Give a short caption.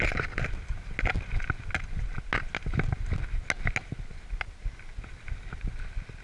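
Mountain bike riding fast down a loose, stony gravel trail. Wind buffets the microphone in a heavy rumble, while the tyres crunch over stones and the bike rattles and clacks over bumps.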